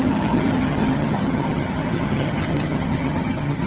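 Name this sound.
steam train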